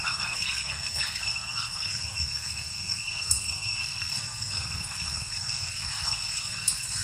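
Steady insect chorus: several high, shrill tones held without a break, with a single sharp click just under halfway through.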